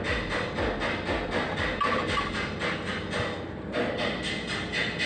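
Hammer tapping steadily on metal, about four or five strikes a second, with a short pause about three seconds in.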